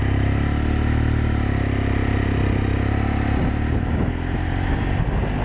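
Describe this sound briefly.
BMW F800GS Adventure's parallel-twin engine running under way.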